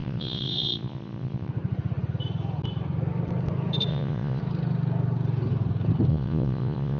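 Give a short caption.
Motorbike ride: the bike running at road speed.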